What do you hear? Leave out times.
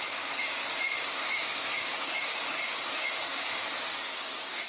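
V-46-4 V12 tank diesel running loudly with a steady high whine, being shut down after a short run under light load.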